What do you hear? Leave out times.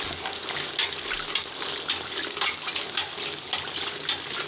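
Fuchka (pani puri) dough rounds deep-frying in a kadai of oil.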